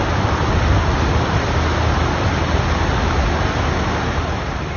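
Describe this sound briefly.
Steady rushing noise of heavy rain and floodwater as a car drives slowly through deep water on a flooded street, with a low rumble underneath.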